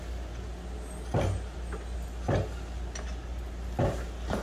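Hydraulic floor jack being pumped by hand, a sharp clunk with each stroke of the handle: four clunks, the first about one and a half seconds in, roughly a second apart. The jack is raising the engine by its oil pan on a wood block. A steady low hum runs underneath.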